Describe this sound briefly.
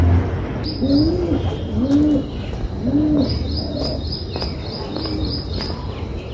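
Garden birds calling.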